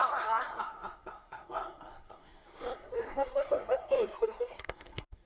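Men laughing hard in repeated, choppy bursts, the laughter coming in a rapid rhythmic run past the middle. A few sharp clicks near the end.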